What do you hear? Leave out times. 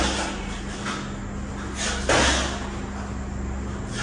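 A few sharp knocks and taps from hand work on a wall panel.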